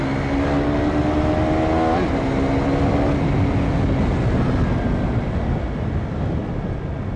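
Motorcycle engine pulling under acceleration, its note climbing slowly, with a quick gear change about two seconds in. The note then steadies and fades under heavy wind rush on the microphone.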